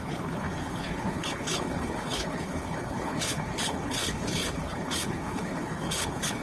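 A woodworking chisel paring thin shavings from a wooden frame piece: a series of short, light slicing strokes, starting about one and a half seconds in, over a steady low background noise.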